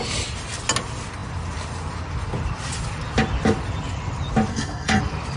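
A wrench clicking and knocking against a power steering line fitting as the fitting is loosened: about six short, sharp metal clicks spread through the moment, the loudest about five seconds in.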